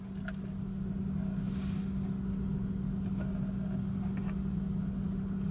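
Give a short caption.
A steady low hum throughout, with scattered sharp clicks and knocks from a Nikon F4S film SLR body being handled and its dials and controls worked.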